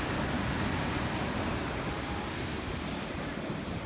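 Ocean surf washing steadily onto the shore, with wind rumbling on the microphone.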